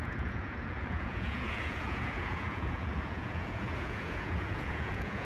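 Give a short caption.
Steady road traffic noise, a continuous low rumble.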